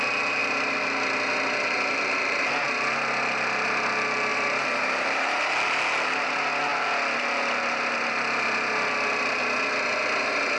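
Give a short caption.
KTM 1050 Adventure's V-twin engine running at road speed, close up from a camera on the crash bar. Its pitch rises and falls with the throttle over a steady rush of wind and tyre noise.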